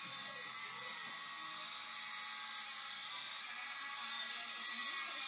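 Mini coaxial radio-controlled helicopter hovering: its small electric motors give a steady high-pitched whine over the whir of its rotor blades.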